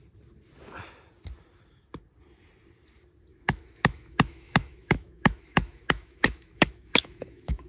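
A knife being batoned into a small wet log: a wooden baton strikes the spine of the blade to split the wood. A few scattered knocks come first, then a quick run of about a dozen sharp wooden knocks, about three a second, starting about halfway in.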